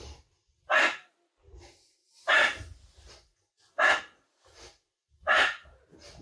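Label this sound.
breathing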